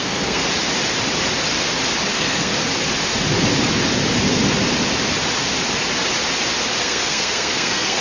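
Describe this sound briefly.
Heavy rain falling in a thunderstorm, a steady dense hiss.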